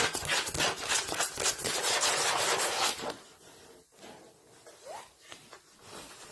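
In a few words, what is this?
fingernails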